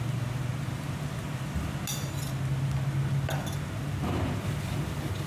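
A spoon clinking against a metal kadai of simmering gravy while spice powder is added: two sharp clinks in the middle and a duller knock shortly after, over a steady low hum.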